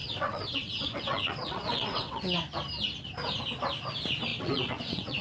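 Chickens chirping and clucking: a steady run of short, high, falling chirps, several a second.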